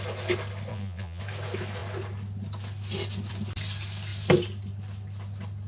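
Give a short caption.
Water in a ceramic bathroom sink as gloved hands rinse LECA clay pebbles, over a steady low hum.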